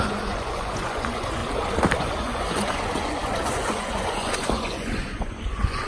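Steady, faint rush of running water in a creek, with a few light clicks.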